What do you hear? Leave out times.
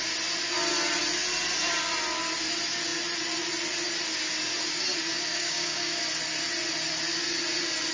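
Holy Stone HS340 mini quadcopter hovering: its brushed motors and propellers make a steady, high buzzing hum. The freshly replaced motor is running normally alongside the others.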